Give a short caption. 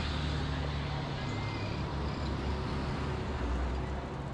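Large modern farm tractors driving past one after another, their diesel engines running with a deep steady rumble and tyre noise on the tarmac.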